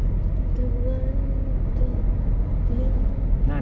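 Car driving along an open road, heard from inside the cabin: a steady low rumble of engine and tyres on the road.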